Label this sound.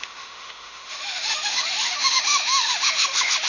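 RC truck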